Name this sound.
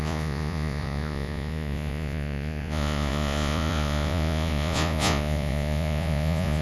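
forklift engine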